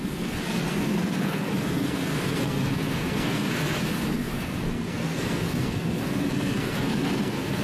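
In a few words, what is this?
freight train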